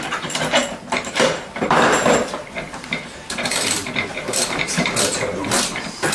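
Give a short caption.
Clamps and metal fittings clicking, clanking and knocking irregularly as a steamed ash chair leg is forced around a bending form and clamped down.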